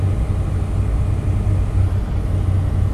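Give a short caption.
Steady low machine hum with a faint hiss and no distinct clicks or knocks.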